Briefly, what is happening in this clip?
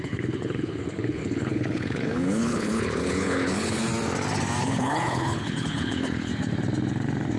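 A Kawasaki KX65 two-stroke and an SSR four-stroke pit bike revving and accelerating away side by side in a drag race. Their engine notes rise again and again as they shift up through the gears.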